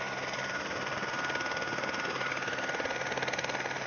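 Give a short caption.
Fire-brigade rescue helicopter running on the ground with its main rotor turning.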